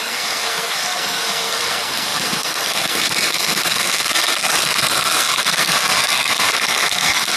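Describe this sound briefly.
H0-scale model freight train of tank wagons rolling past on the layout track.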